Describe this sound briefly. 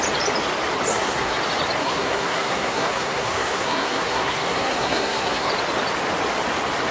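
Waterfall: a steady rush of falling water, with short high bird chirps scattered throughout.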